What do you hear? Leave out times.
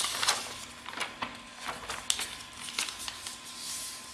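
A sheet of A4 paper being folded and creased by hand.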